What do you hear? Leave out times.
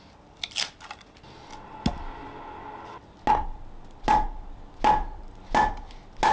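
Wooden club striking the back of a froe to split a green plum log: a series of sharp knocks.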